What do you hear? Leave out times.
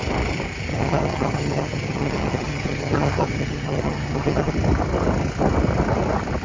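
Snow plows running on a snow-covered city street.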